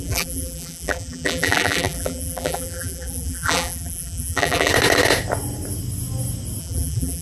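Small plastic toy kitchen pieces handled: two bursts of rapid plastic clicking and rattling, with a single sharp click between them.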